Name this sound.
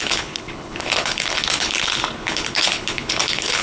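plastic bag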